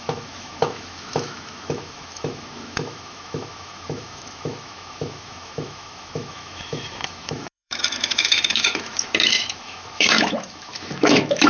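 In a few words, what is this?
dripping water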